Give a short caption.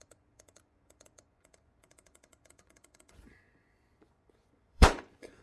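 Laptop keyboard keys clicking.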